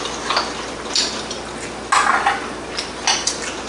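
Metal chopsticks and spoon clinking and scraping against a ceramic rice bowl while eating, about six short clinks, the loudest about two seconds in with a brief ring.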